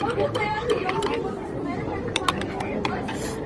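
Background chatter of other people's voices around a café table, with a few light clicks scattered through.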